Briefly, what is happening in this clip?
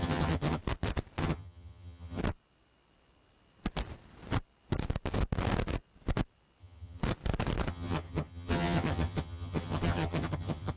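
Wind buffeting the microphone in irregular gusts, loud stretches of rumbling noise broken by short quiet gaps.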